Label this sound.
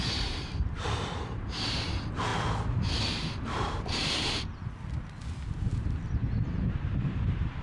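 breathing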